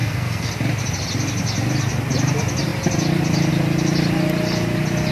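A small engine running with a steady low rumble, with faint rapid clicking high above it.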